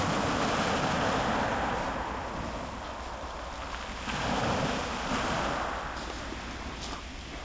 Small Waves crashing on a on shale beech with nearby footsteps and people. Recorded using a TASCAM DR-05 with wind muffler. Both ends left open for your own editing fade. On playback, there seems to be a very high pitched 'tick' in places. This is NOT part of the original recording and is NOT included when 'Downloaded'. I think this must be a slight fault on the web site.